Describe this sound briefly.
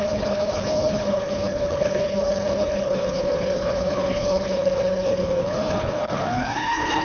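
Brushless motors and 6-inch three-blade props of an FPV racing quadcopter (MCB Primo 2207 2450 kV motors, HQ 6x4.5x3 props) heard from the onboard camera.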